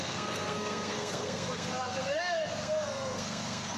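A steady background rumble and hubbub throughout, with a person's voice heard briefly past the middle.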